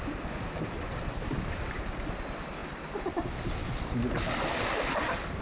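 River and jungle ambience from a drifting wooden longboat: water and wind noise with a steady high insect drone, and a brief louder rush of noise about four seconds in.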